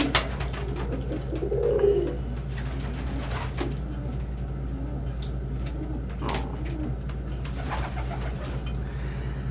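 Domestic pigeons in a loft: a quick clatter of wing flaps at the start as one takes off, then a low coo about one and a half seconds in and a few faint clicks, over a steady low hum.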